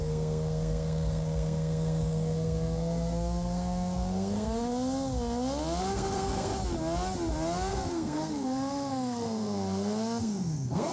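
Motorcycle engine held at steady revs for about four seconds, then revved up and down again and again, with a few quick, sharp blips of the throttle near the end.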